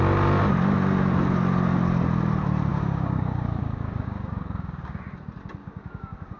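Kuba Superlight chopper motorcycle engine running loudly under way, then dropping back to a rapid, even idle pulse as the bike slows to a stop. A faint falling whine comes in near the end.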